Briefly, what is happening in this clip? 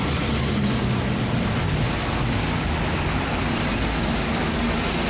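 A New Holland super stock pulling tractor's turbocharged engine running flat out under load as it drags the sled. The deep, steady roar has a high, steady turbo whistle riding over it.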